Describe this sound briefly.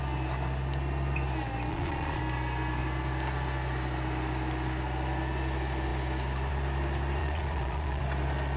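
Skid steer engine running steadily under load as the grapple root rake pushes through brush, with branches snapping and crackling.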